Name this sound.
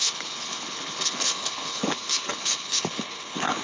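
grass rustling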